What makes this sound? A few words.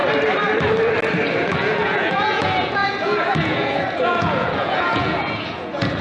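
basketball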